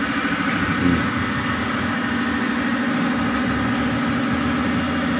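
An engine idling steadily, with an even hum that does not change.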